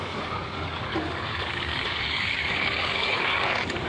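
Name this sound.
skis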